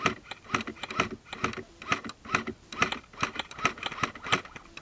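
Steady footsteps of a person walking, about two steps a second, each step a short sharp knock.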